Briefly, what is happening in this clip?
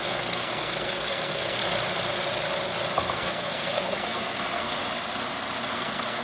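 Food processor motor running steadily at full speed, its blade chopping a ground beef, bacon, onion, herb and egg mixture into a paste.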